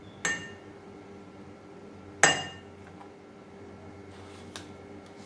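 A spoon knocking against a drinking glass as ice cream is scooped into it: two sharp clinks, each with a short ring, about two seconds apart, the second the louder. Two faint taps follow near the end.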